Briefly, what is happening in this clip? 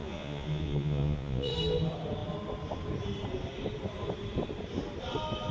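Indistinct voices over a steady low rumble of background noise, with small knocks and clatter throughout.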